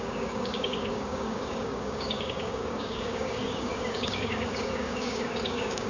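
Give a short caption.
Honey bees buzzing on a brood frame held over an open nuc, a steady hum, with faint short high chirps repeating in the background.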